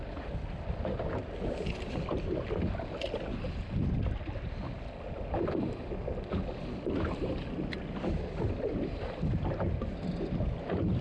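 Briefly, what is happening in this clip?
Water slapping against a small fishing boat's hull as it rocks on a choppy sea, with wind on the microphone and irregular low knocks and thumps.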